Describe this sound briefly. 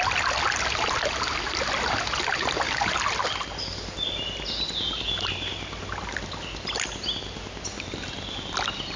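Kayak paddle strokes dipping into still canal water, with irregular splashes and drips.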